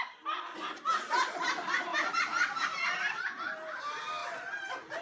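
Theatre audience laughing, many voices at once, getting louder about a second in.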